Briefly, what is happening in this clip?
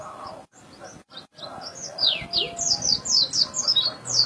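Caged white-eye (pleci) singing.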